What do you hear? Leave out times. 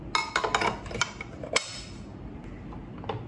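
Removable metal cooking plates and a nonstick pot of a Monda 3-in-1 waffle maker being taken out, set down and clicked into place: irregular clinks, clacks and knocks in several short clusters.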